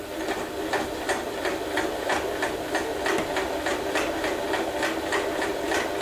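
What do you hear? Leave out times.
W6 Wertarbeit N1615 electric sewing machine stitching slowly through about nine thick layers of fabric.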